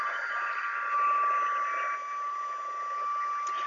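Handheld heat embossing tool (heat gun) running, blowing hot air to melt embossing powder on stamped cardstock: a steady fan hiss with a thin, steady high motor whine.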